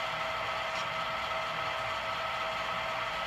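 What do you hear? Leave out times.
SoundTraxx Tsunami2 sound decoders in HO-scale diesel locomotives playing a steady diesel idle while the air compressor charges the brake trainline, from small on-board speakers.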